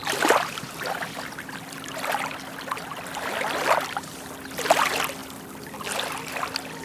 Close miking of waves gently crashing onto the shore, near where rio Tracão meets rio Tejo (between Oriente and Sacavém, Lisboa). Recorded with a zoom H5 internal mics (XY stereo 90º).
24 May, ~18:00